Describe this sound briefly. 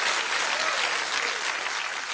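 Studio audience applauding steadily.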